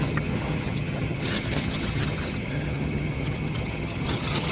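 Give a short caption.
A plastic carrier bag holding a paper takeaway bag rustling and crinkling as it is handled.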